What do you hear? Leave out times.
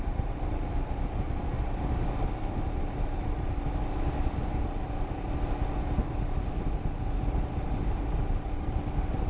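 Royal Enfield Himalayan motorcycle's single-cylinder engine running steadily under way, with a constant low rumble and a steady engine note that changes little.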